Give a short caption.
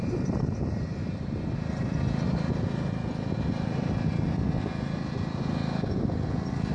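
Lawn tractor's small engine running steadily as it tows a coasting motorcycle across grass, mixed with a rough, continuous rumble and rattle from the ride.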